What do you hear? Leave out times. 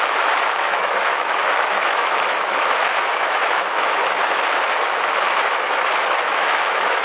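Steady rushing of wind and tyre noise picked up by a camera riding on a moving bicycle, with a few faint clicks.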